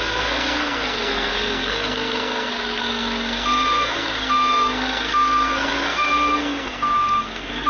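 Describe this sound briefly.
Manitou telehandler's diesel engine running and revving up and down as it works the muck heap.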